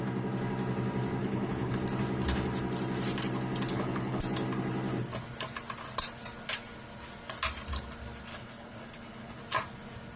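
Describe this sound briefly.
Light clicks and knocks of plastic housing parts, screws and wiring being handled as a battery strapping tool is taken apart.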